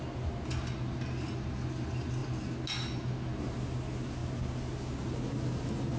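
A single sharp clink of tableware about three seconds in, with a brief ring, plus a couple of faint light clicks before it. A steady low hum runs underneath.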